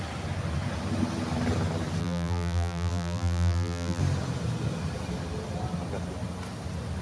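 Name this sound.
vehicle engine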